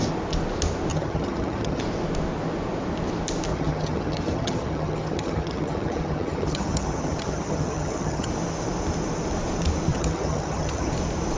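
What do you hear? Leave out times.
Small magnetic balls clicking as they are snapped one at a time onto a cube of magnetic balls: sharp, irregular little ticks.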